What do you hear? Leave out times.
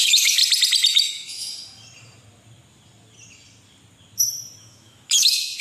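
Lovebird giving loud, shrill chattering calls in several bouts.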